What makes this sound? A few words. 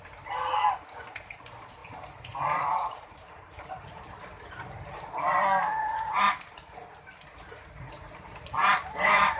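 budgerigar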